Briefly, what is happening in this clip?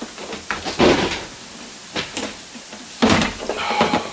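A plasma cutter is lifted out of its cardboard box with scraping and rustling of cardboard.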